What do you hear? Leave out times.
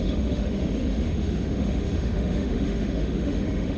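Freight cars of a passing manifest train rolling by close at steady speed: a continuous rumble with wheels clacking over the rail joints.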